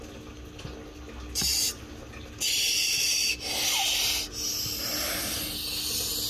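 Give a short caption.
Plush toys being rummaged through in a fabric storage bin: rustling and brushing of fabric and stuffed toys.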